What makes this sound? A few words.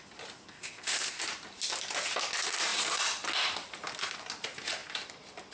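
plastic packaging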